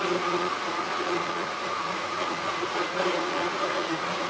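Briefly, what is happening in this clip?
Sinbo countertop blender motor running steadily at full speed, blending dragon fruit with water into juice.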